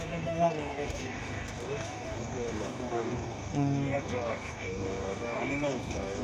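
People's voices speaking or calling out, in words the recogniser did not transcribe, over a steady low hum.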